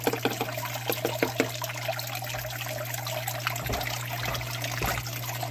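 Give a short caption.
Water trickling steadily across a Miller table, over a constant low hum.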